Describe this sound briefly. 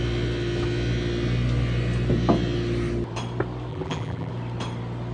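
A steady machine hum, with scattered clicks and knocks over it.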